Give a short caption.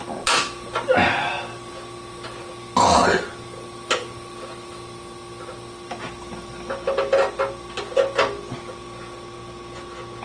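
Scattered clicks and taps of a tool and hands loosening the choke cable clamp on a small-engine carburetor.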